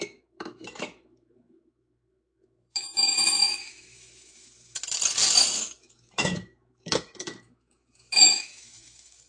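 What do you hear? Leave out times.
Dry lentils poured from a measuring cup into glass quart canning jars, one jar after another.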